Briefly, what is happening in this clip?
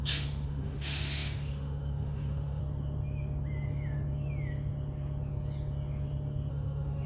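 Steady background hum and a high steady whine, with a few short chirps and clicks.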